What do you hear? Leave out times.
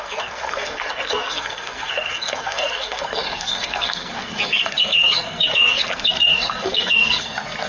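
Small songbirds calling in runs of short, sharp chirps repeated several times in a row, over a steady trickle of flowing water.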